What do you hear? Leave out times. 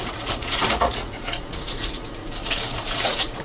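Handling of a cardboard trading-card box and its foil card packs: irregular sharp taps and clicks with crinkling and rustling as the box is opened and the packs are pulled out.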